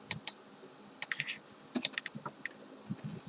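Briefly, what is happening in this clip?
Computer keyboard keys clicking in scattered keystrokes, single and in pairs, with pauses between them.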